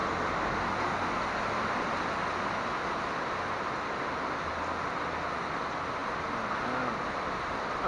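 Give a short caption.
Heavy rain pouring down, a steady unbroken hiss.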